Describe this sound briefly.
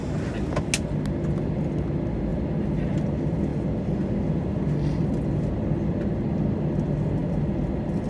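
Cabin noise of an Airbus A321 taxiing.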